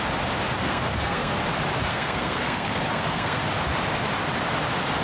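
Steady rushing noise, even from low to high pitches and unbroken throughout.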